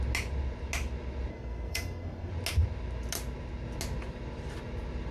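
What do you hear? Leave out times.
Flintknapping.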